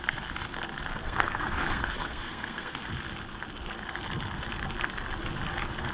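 Bicycle tyres rolling downhill over a gravel road: a steady crackling crunch of loose stones with many small clicks and rattles, over a low rumble.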